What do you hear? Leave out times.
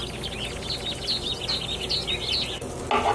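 Butter melting and sizzling in a nonstick frying pan, stirred with a wooden spatula that knocks and scrapes against the pan in a series of sharp taps.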